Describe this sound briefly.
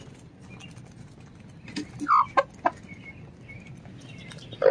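Hens clucking as they feed on a pile of bugs, with scattered quick taps of beaks pecking the dirt.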